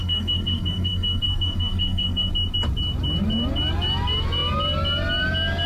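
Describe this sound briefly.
Bell 206 JetRanger starting up, heard inside the cockpit. A steady low hum runs first.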